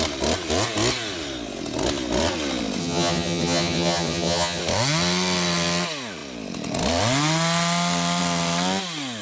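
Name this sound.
chainsaw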